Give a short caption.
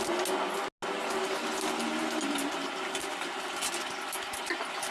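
Close-up eating sounds of people picking at roasted chicken legs with their fingers and chewing: scattered small wet clicks and lip smacks.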